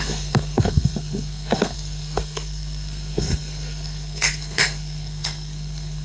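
Sharp, irregular clicks of fingertips tapping a tablet's touchscreen, about fifteen of them, over a faint steady hum; they stop about five and a half seconds in.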